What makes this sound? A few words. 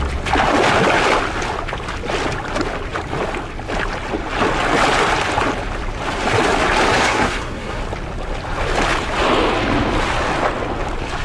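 water splashing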